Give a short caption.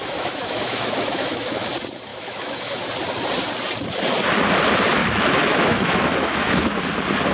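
Wind rushing over the microphone of a handlebar-mounted camera on a road bike at speed, mixed with tyre and road noise.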